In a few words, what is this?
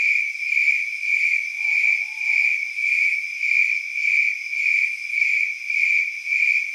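cricket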